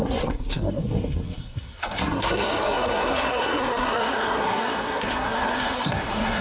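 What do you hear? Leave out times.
Fuel running from a pump nozzle into a New Holland TL100A tractor's fuel tank, over the steady hum of the fuel pump.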